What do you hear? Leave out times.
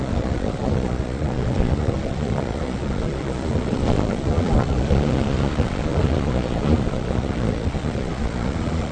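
Strong wind buffeting the microphone over the steady wash of rough surf breaking on the beach.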